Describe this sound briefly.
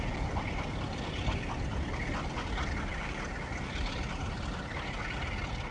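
Steam locomotive exhaust beats from BR Pacific No. 70000 Britannia pulling a train away, with a Class 47 diesel on the rear, heard through a steady hiss of wind and rain. The staccato beat is taken by the uploader as a sign of slight assistance from the diesel at the rear.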